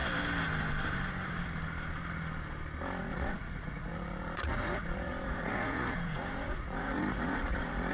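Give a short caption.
Dirt bike engine revving up and down over and over as it is ridden along a rough trail.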